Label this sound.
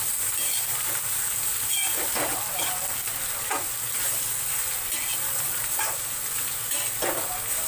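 frying food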